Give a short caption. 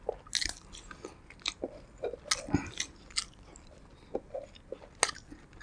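Close-miked chewing and biting of roasted pigeon meat and rice, with irregular wet smacks and clicks of the mouth.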